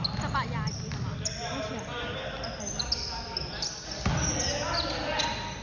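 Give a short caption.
Basketball game in a large gym hall: sneakers squeaking on the hardwood court.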